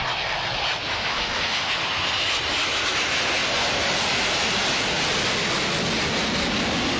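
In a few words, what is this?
jet aircraft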